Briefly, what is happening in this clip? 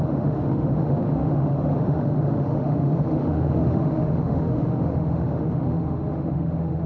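Steady drone of a jet aircraft's engines.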